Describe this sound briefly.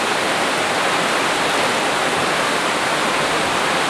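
Steady rush of a fast, shallow river running over rocks and riffles.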